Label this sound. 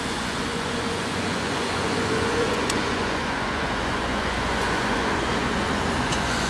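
traffic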